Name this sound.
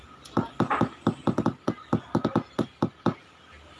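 hand tapping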